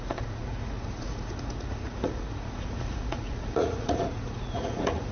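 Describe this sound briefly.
Scattered light clicks and taps, about eight at irregular intervals, as a turkey baster's tube knocks against the metal oil filter canister and a plastic bowl while oil is drawn out and emptied, over a low steady hum.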